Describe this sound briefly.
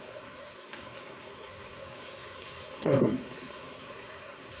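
Minced-meat patties (keema tikkis) shallow-frying in oil on a flat pan: a faint steady sizzle with a few small oil pops.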